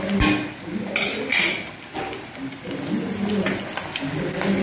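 Metal ladle clinking and scraping against a frying pan as battered bondas are turned in hot oil, over the sizzle of the oil. There are a few sharp knocks, the loudest about one and a half seconds in.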